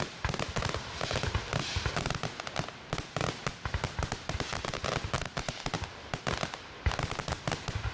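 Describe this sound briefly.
Professional aerial fireworks display.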